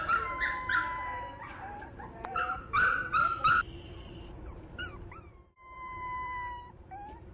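Miniature pinscher puppy crying for its mother: loud, high howling cries and long high-pitched whines through the first four seconds, then softer short whimpers and one long thin whine.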